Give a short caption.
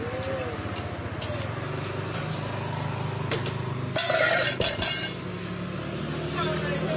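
A motor vehicle engine running steadily, with background voices.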